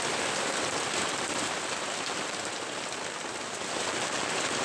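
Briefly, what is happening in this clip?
Steady rain falling on a pine forest.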